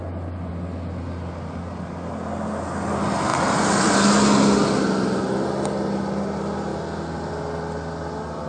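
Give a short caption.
Two-bladed helicopter flying past overhead.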